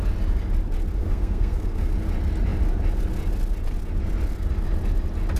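Inside a moving vehicle's cabin on a dirt track: a steady low rumble of engine and tyres with a faint steady hum over it.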